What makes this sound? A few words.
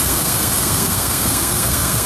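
background noise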